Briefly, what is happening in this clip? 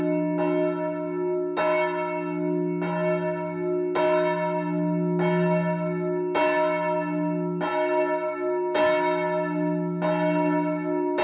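A swinging church bell.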